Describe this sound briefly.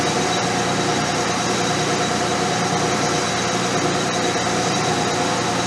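Metal lathe running steadily, its spindle drive giving a constant whine and hum as a tool bit turns a small metal part held in a 5C collet.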